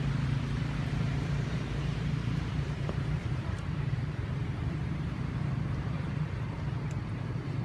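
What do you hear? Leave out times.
A steady low rumble of background noise, like distant motor traffic.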